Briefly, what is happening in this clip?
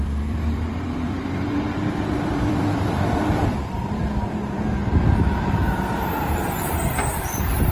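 Iveco ACCO side-loading garbage truck's diesel engine running as the truck drives up and pulls in close.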